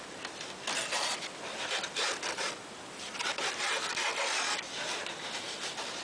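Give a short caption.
Pages of a hardcover book being turned and handled by hand: paper rustling and rubbing in short, irregular bursts.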